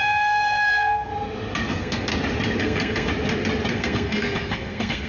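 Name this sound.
freight train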